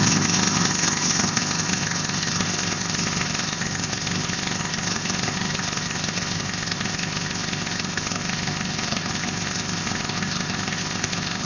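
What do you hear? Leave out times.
Engine of a motorized outrigger boat (bangka) running steadily while under way.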